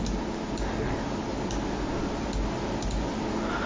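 About half a dozen faint, irregularly spaced clicks of computer input during work in a drawing program, over a low steady background hum.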